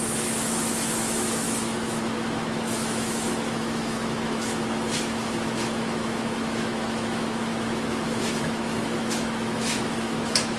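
Lit brazing torch flame giving a steady hiss, with a steady low hum underneath. A few light clicks of handling come near the end.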